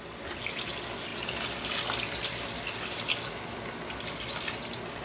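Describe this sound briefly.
Liquid poured from a steel bowl into a large pot of beef and onions cooking on the stove, a steady splashing hiss over the simmering pot.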